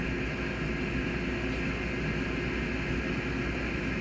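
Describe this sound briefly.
Ingersoll Rand UP6 10 hp rotary screw air compressor running.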